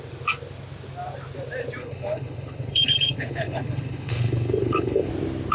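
Total station (a Leica with a PinPoint R500 reflectorless distance meter) sounding after a measurement is triggered: two sharp clicks near the start, then a quick run of about four high beeps around three seconds in. A steady low hum runs underneath.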